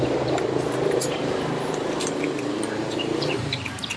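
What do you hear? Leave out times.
Motorised sliding gate opening.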